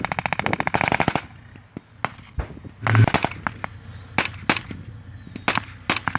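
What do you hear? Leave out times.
Rifle fire, with blanks fired from British Army rifles fitted with yellow blank-firing attachments.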